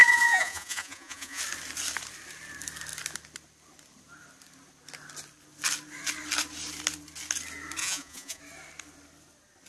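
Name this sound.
sand, rooster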